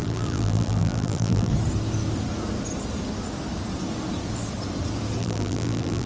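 Outdoor ambience: a steady low hum under a fluctuating low rumble, with faint, scattered high bird chirps.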